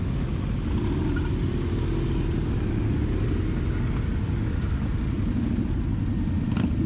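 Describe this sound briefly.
Motorcycle and scooter engines running on the road in a steady rumble.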